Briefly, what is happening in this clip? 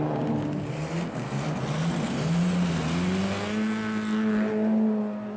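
Race car engines revving hard on an ice track, their pitch climbing and dipping with throttle and gear changes, with one stretch held at steady high revs.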